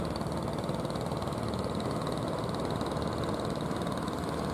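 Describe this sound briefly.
Diesel engines of wooden fishing boats running steadily under way, a continuous low drone with no change in pitch.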